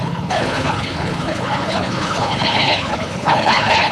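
A crowd of children shouting and chattering in excited, high-pitched voices, with a louder burst of shouting near the end.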